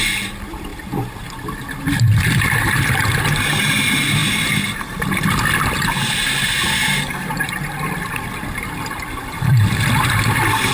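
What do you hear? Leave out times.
Scuba diver breathing through a regulator underwater.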